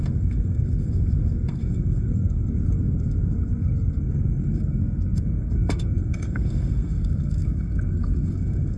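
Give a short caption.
Steady low rumble with a few sharp knocks and clicks scattered through it.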